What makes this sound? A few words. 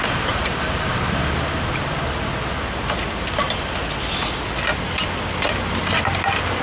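hand mixing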